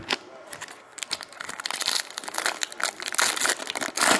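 Foil wrapper of a basketball trading-card pack crinkling loudly as hands tear it open and handle it, in a run of crackles that grows louder in the second half.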